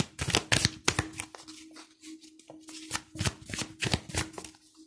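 A deck of tarot cards being shuffled by hand: a rapid, irregular run of short card flicks and slaps.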